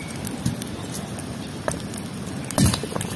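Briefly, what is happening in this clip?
Scattered sharp clicks and knocks of eating utensils against a plate.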